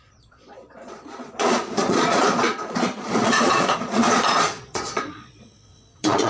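Stainless steel kitchen utensils clattering and clinking as they are moved about on a shelf, for about three seconds, then one more short clatter near the end.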